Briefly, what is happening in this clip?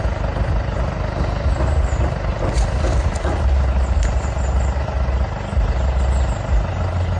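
Wind buffeting a phone microphone outdoors, a low rumble that rises and falls in gusts, with a few faint clicks.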